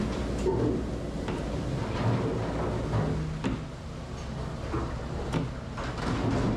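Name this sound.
dishwashing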